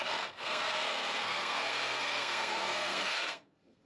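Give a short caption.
Cordless drill-driver with a socket spinning nuts onto threaded-bar bolts through a timber frame, in three steady runs.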